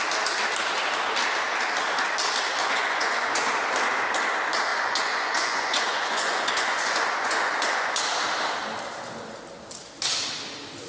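Spectators applauding, a dense patter of claps that fades out about eight and a half seconds in. A single sharp knock follows about a second later.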